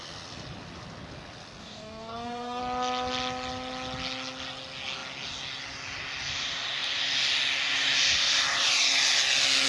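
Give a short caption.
Propeller noise from an electric giant-scale RC P-51D Mustang: a 24x8 two-blade propeller driven by a brushless electric motor, with no sound generator fitted.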